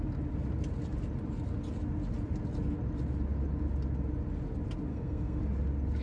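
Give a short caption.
Steady road and engine rumble inside a moving car's cabin.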